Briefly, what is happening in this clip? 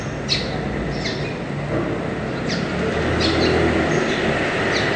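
Small birds chirping.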